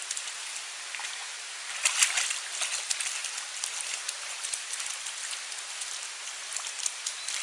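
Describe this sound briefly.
Shallow water trickling steadily, with irregular splashes and drips as a wolverine wades and paws through the pool.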